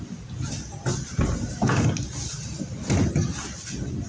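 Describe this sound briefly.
A few light plastic knocks and clicks from the drain mechanism of a Dawlance DW 170C2 twin-tub washing machine as the drain selector is turned and the cord lifts and drops the drain valve plug.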